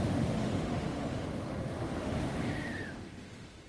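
Ocean surf breaking and washing up a sandy beach: a steady rush of waves that dies down about three seconds in.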